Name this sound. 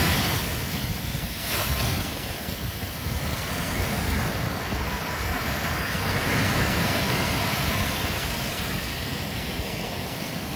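ocean waves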